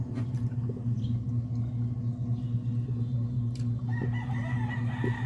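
A rooster crows once, starting about three and a half seconds in; the call holds one pitch, then drops away at the end. A steady low hum runs underneath.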